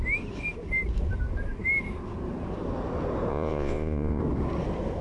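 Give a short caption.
Several short whistled notes, one sliding upward.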